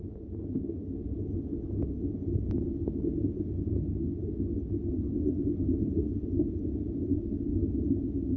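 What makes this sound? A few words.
ambient drone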